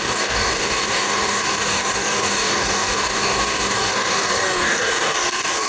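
KitchenAid Classic Plus stand mixer running with its 6-wire whip, beating heavy cream in a stainless steel bowl: a steady motor whine. About three and a half seconds in it gets suddenly louder, and then its whine falls in pitch, with a few light ticks.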